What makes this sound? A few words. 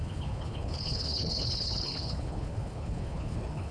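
bird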